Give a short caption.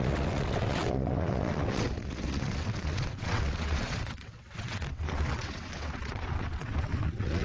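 Strong wind buffeting a phone's microphone in flight while hanging on a line beneath a helicopter.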